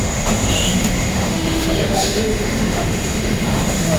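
Busy street ambience: a steady low rumble with indistinct voices talking in the background.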